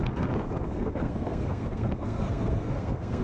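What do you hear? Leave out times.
Road vehicle noise with wind buffeting the microphone, as from riding along a busy street.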